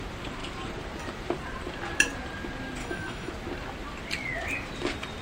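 Close-up eating sounds of spicy instant noodles being slurped and chewed, with a few small clicks of a spoon and fork. A bird chirps briefly a little past four seconds in.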